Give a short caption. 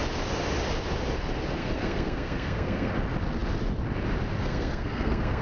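Steady, loud rush of wind buffeting the microphone of a camera on a Multiplex Easy Glider radio-controlled model sailplane in flight, as airflow over the airframe hits the mic.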